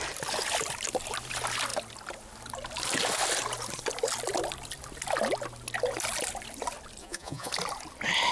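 Lake trout thrashing and splashing at the surface beside the boat as it is landed by hand, with water sloshing and irregular sharp splashes, the loudest about three seconds in. A faint steady low hum runs through the middle.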